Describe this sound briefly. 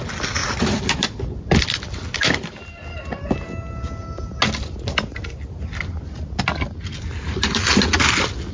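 Dry wooden branches snapping as they are broken underfoot and by hand.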